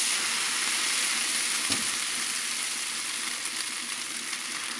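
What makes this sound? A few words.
frying pan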